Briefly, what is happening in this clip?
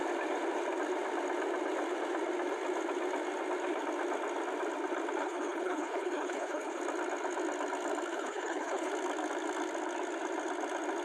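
Farm tractor's diesel engine running steadily under load as it drives on steel cage tracks and pulls a rotary tiller through the flooded paddy mud, with a rapid, even engine knock.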